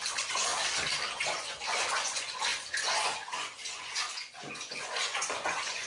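Water swished and splashed by hand in a plastic basin as shampoo is mixed into it, an uneven sloshing that swells and dips.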